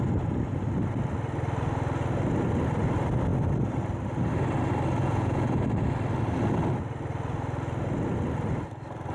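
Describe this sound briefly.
Motor vehicle engine running close by in street traffic.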